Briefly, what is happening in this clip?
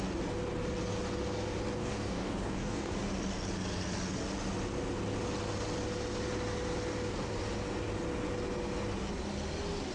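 Sherp amphibious ATV's diesel engine running steadily under load, heard from on board, with a steady whine over the engine note.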